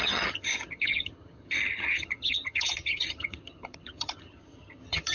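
Budgerigar chattering: short chirps and clicks in scattered bursts, with a brief pause. Near the end a bright bell-like chime sounds over it.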